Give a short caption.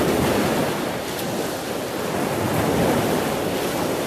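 Small waves lapping in over a shallow sandy beach, heard right at the waterline with water washing over the microphone.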